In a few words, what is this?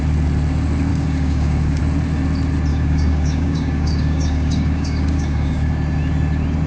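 tractor engine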